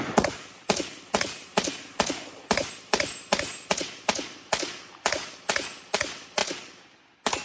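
AR-style semi-automatic rifle firing a rapid string of about twenty shots, two to three a second, each trailing off in a short echo. There is a brief pause before the last two shots near the end.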